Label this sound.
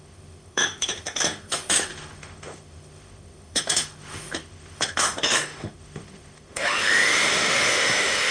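hand mixer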